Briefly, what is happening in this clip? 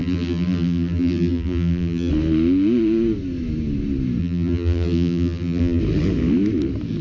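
Four-stroke motocross bike engine at race pace, revving up and falling back again and again as the rider works the throttle and shifts gears.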